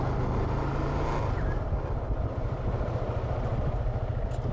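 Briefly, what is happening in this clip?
A road vehicle on the move: steady engine and road noise with a continuous low rumble.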